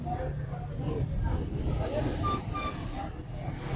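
Street ambience: a steady low rumble of traffic with faint voices in the background, and two short, clear tones a little past halfway.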